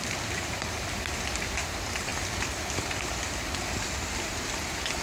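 Steady rush of a rain-swollen, muddy river, with scattered sharp drips of water falling from the trees, two of them louder about a half and one seconds in.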